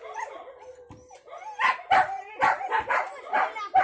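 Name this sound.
dog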